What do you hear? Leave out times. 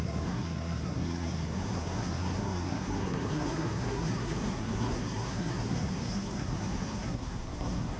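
Coolster mini Jeep's 125cc engine driving up to and past.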